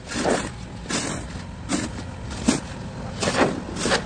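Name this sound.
snow shovel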